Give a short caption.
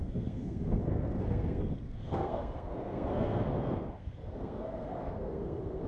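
Wind noise from the airflow of a paraglider in flight, a steady rush and rumble on the microphone.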